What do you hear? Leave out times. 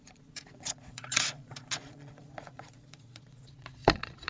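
Hand tools working the bolts of a small metal floodlight housing: scattered metallic clicks, clinks and knocks.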